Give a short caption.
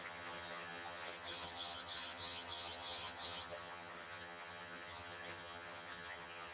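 Sogok ontong sunbird giving its rapid, dry chattering call (crecetan).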